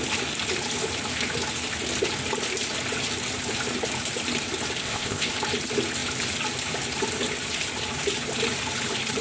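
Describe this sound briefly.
Steady rain falling, an even hiss dotted with tiny drop ticks.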